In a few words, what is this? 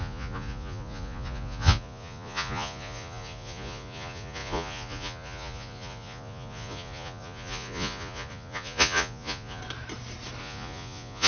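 handling noise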